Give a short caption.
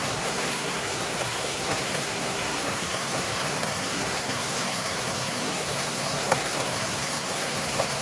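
Shallow mountain stream flowing over rocks and stones: a steady, even hiss of running water.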